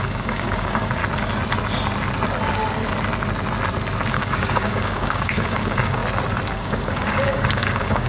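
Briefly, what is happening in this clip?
Metal ladle scooping broth and noodles from a simmering stainless steel pot of soup, with liquid pouring and a few sharp clinks of the ladle against the pot.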